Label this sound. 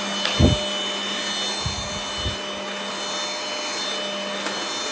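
vacuum cleaner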